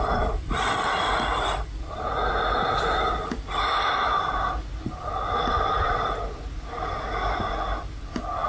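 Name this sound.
breathing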